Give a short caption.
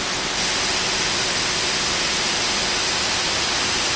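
A continuous pure 9352 Hz sine-wave test tone, a single high-pitched whistle held at a constant level.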